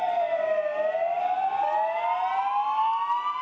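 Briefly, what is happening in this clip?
Several police car sirens wailing at once, their slow rises and falls overlapping out of step.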